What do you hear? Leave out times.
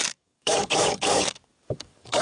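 Cordless drill boring holes into plywood panels: a few short spurts.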